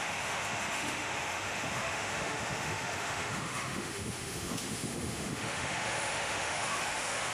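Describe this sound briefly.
Several stainless-steel vibratory bowl feeders running together: a steady electromagnetic hum under a constant dense rattle of small plastic parts being shaken around the bowls and down the chutes.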